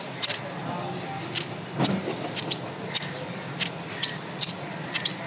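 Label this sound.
nestling birds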